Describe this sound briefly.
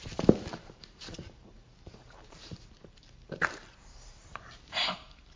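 English bulldog puppy pawing at an ice cube on a wooden floor: scattered knocks and slaps of paws and ice on the boards.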